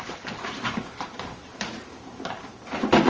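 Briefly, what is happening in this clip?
Quick footsteps and small knocks of someone moving briskly through a house.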